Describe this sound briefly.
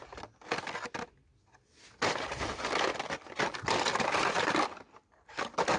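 Hot Wheels blister packs, plastic bubbles on cardboard cards, rustling and clattering against each other as they are rummaged through and picked up in a wire bin, in irregular bursts with short pauses.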